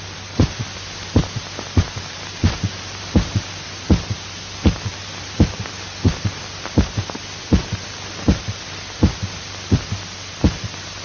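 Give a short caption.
A dog's heartbeat.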